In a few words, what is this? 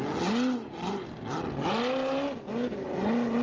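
race buggy engine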